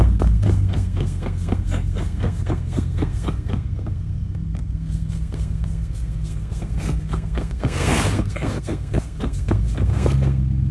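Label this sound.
dog scratching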